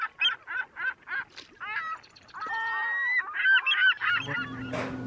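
Birds calling: a quick run of short, evenly repeated calls, then a denser tangle of overlapping calls. A low steady hum comes in near the end.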